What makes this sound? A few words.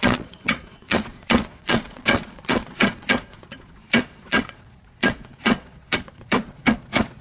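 hammer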